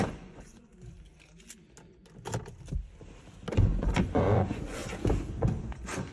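Flip key clicking and jangling, then the car's door opened and shut with a heavy thump about three and a half seconds in, followed by rustling and further knocks.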